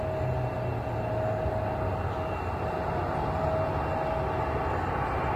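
Jet aircraft engines running steadily: an even rumble with a constant whine over it.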